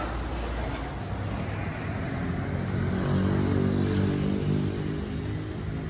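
A motor vehicle's engine running nearby over a low traffic rumble, its hum building about a second in and strongest in the middle, after a brief burst of noise at the very start.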